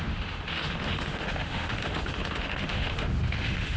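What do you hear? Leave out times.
A mountain bike running fast down a dirt trail: a steady loud rush of wind and tyre rumble, broken by many sharp clicks and rattles from the bike over rough ground.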